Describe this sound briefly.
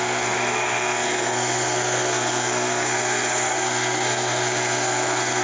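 STIHL SR 420 backpack mist blower's two-stroke engine running steadily under load, with the rush of air and spray blowing out through its long spray tube. It grows gradually louder.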